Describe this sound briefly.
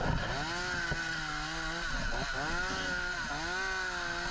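Craftsman chainsaw running hard and cutting through dried palm frond bases. The engine pitch repeatedly rises and dips as the chain bites and frees.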